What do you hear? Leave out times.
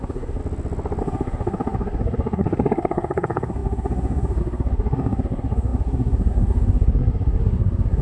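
Aircraft passing overhead.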